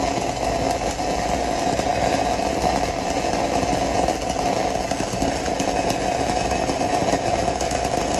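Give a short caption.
Stick-welding arc of a 3/32-inch 6010 electrode at about 70 amps, running a root pass in the open root of a bevelled steel pipe joint. It is a continuous, even crackle with a steady mid-pitched tone running through it.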